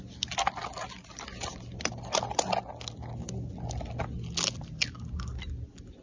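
Raw egg being cracked: a pair of sharp shell cracks about two and a half seconds in and another pair about five seconds in as the shell breaks open, then the egg drops into a sun-heated frying pan without sizzling, a sign the pan is not hot enough to fry.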